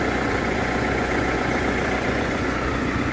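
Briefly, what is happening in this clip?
Mercedes-Benz OM646 four-cylinder turbodiesel idling steadily. A few brief knocks come over it.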